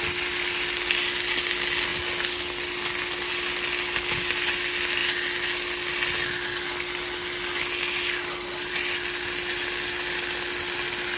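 Pork chops sizzling steadily as they fry in a skillet, with a few light taps and scrapes of a metal fork as they are turned.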